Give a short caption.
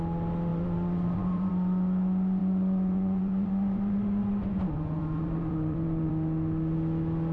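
First-generation Dacia Logan Cup race car's four-cylinder engine heard from inside the cabin under hard acceleration.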